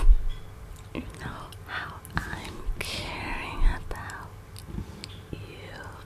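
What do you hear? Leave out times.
Soft whispering close to the microphone, with clicks and low knocks from hands moving on a wooden tabletop.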